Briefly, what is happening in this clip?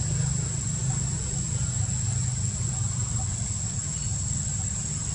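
Steady forest ambience: a continuous high-pitched insect drone over a low steady hum.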